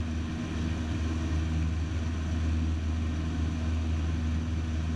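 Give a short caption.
Single-engine piston light aircraft's engine and propeller running steadily in flight, a low, even hum heard from inside the cockpit.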